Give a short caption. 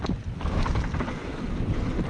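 Wind rushing over an action camera's microphone as a mountain bike descends a dry dirt singletrack at speed, with steady tyre rumble and frequent clattering knocks from the bike jolting over bumps.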